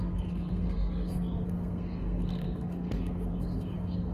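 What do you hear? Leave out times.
Small plastic Kinder Joy toy pieces handled and fitted together: faint rubbing and short high squeaks.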